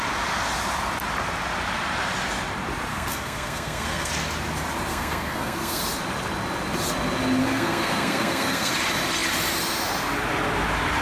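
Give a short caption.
Steady city street traffic, with cars driving past and an MBTA Neoplan electric trolleybus running among them.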